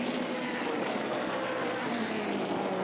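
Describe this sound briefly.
Several short-track stock car engines running hard in a pack, their pitch repeatedly rising on the straights and falling into the turns.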